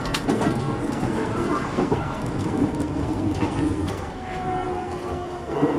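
Interior running sound of a Keisei 3700 series electric train between stations: a steady rumble from the wheels and track, with clacks as the wheels pass over rail joints.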